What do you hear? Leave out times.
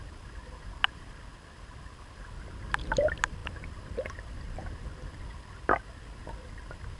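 River water flowing past an underwater camera: a low, muffled rush that swells and fades, with scattered sharp clicks, a few close together near the quarter mark.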